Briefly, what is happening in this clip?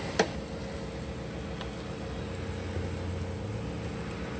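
Bacon-wrapped burger patty frying on a steel flat-top griddle.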